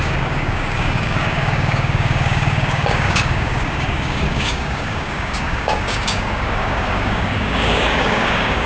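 A steady, dull rumble of distant engines, with a low hum under it, and a couple of brief ticks around the middle.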